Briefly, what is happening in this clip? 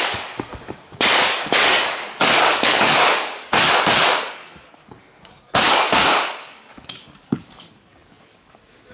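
Rapid handgun gunfire during a practical-shooting stage.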